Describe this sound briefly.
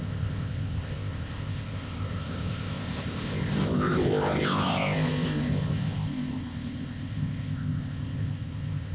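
Road traffic: motor vehicles passing one after another, each swelling and fading as it goes by, over a continuous low engine hum. An engine's pitch falls in steps as one vehicle passes early on.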